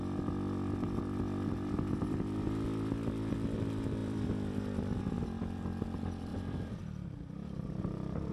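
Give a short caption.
Motorcycle engine running under load up a steep concrete road.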